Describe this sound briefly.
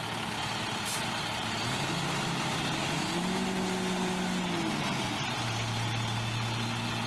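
International MaxxForce DT 7.6-litre inline-six turbo diesel idling steadily.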